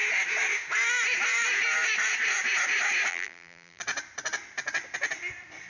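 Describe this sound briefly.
Hunters' mallard duck calls blown in a loud, fast, choppy chatter of quacks (cut-down calling) at mallards circling overhead. There are two long runs.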